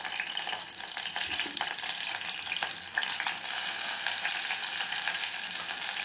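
Whole spices and curry leaves sizzling in hot coconut oil in a stainless steel pot, with a few sharp clicks. Just over halfway through, the sizzle grows louder and brighter as ginger-garlic paste goes into the oil.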